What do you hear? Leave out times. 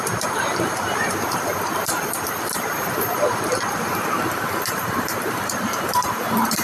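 Wood fire in a fire pit crackling faintly: sparse, irregular sharp pops and ticks over near silence.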